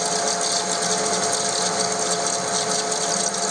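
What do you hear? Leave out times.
TOS SN63B lathe under a turning cut on a steel wheel hub, a carbide insert cutting steadily. The machining noise holds even throughout, with a constant whine from the running machine.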